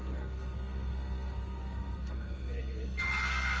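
Genie GS-2032 electric scissor lift raising its platform: the electric hydraulic pump motor runs with a steady hum. A hiss joins it near the end.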